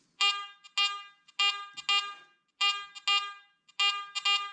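Garrett AT Gold metal detector giving its target-tone beeps as a thin 8-karat gold ring is swept over the search coil. There are eight short beeps of one pitch, in four pairs, one pair for each pass of the ring.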